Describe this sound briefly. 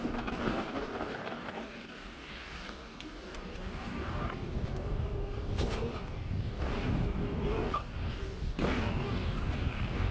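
Mountain bike riding down a dirt jump line: wind buffeting the microphone over the rumble of knobbly tyres on dirt, with scattered knocks and rattles from the bike over bumps and landings.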